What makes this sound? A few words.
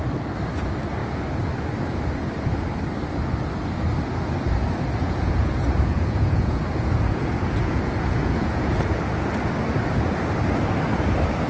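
stream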